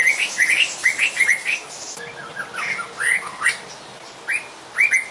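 White-rumped shama (murai batu) singing: a quick run of short whistled notes that sweep upward, then more spaced phrases with short pauses.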